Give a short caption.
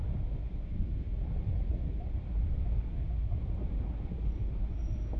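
Ram Power Wagon pickup driving along a dirt and gravel track: a steady low rumble of engine and tyres on the gravel.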